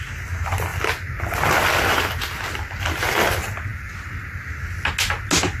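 Plastic snack bag rustling softly as it is handled, then a few short sharp clicks about four and a half seconds in as small crunchy snack pieces are shaken out of it into a palm.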